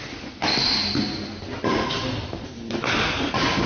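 Badminton rackets striking a shuttlecock in a rally, three sharp hits about a second and a quarter apart, echoing in a large sports hall.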